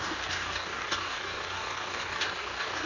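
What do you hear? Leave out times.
Steady engine sound of a tractor idling and running.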